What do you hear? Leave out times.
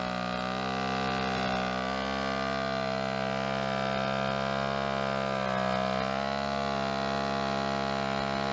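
Small engine running on hydrogen gas, driving a 12-volt electric motor as a generator.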